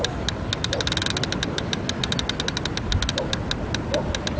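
Fishing reel clicking in a fast, even run of about ten clicks a second while a large hooked sturgeon pulls on the line.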